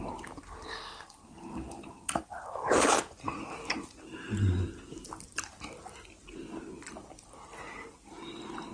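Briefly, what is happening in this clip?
People eating fufu with seafood okra soup: quiet chewing broken by a few sharp mouth smacks and clicks.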